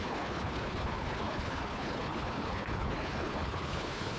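Steady rushing of a river's current over a shallow, rocky riffle.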